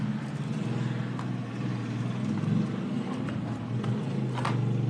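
Light clicks of wooden craft sticks being handled and fitted together on a tabletop, with one sharper click near the end, over a steady low background hum.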